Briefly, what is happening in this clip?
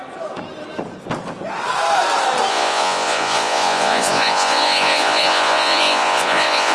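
Arena crowd at a kickboxing fight: a low murmur of voices.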